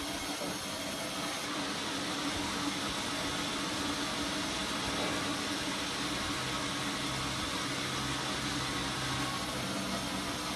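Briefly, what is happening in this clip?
Vertical band sawmill running and ripping a teak log lengthwise: a loud, steady machine noise with a constant hum, without pause.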